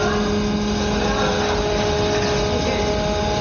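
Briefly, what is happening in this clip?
Steady machinery drone of a ship's hydraulic steering gear with its pump units running, carrying a hum of a few held tones.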